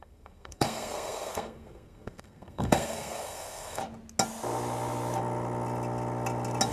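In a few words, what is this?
steam iron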